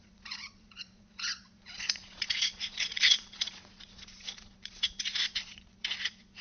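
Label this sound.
sandblaster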